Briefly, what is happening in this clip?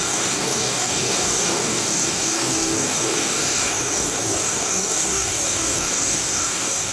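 Carpathian SM 110 manual band sawmill, driven by an 11 kW electric motor, running steadily while its band blade cuts lengthwise through a log as the saw head is pushed along the rails by hand. The sound is a steady machine noise with a strong high hiss.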